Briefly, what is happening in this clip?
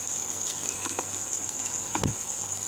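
Night insects, crickets, trilling in a steady high-pitched drone, with a few scattered taps and knocks over it.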